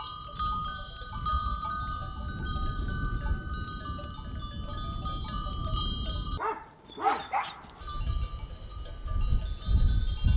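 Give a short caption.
Bells on a flock of sheep and goats tinkling steadily as the animals move.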